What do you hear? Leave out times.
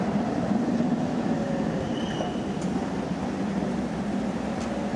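Milan street trams running on city tracks.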